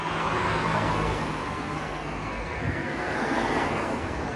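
Road traffic on a wet street: cars passing with a hiss of tyres on wet tarmac that swells about a second in and again later.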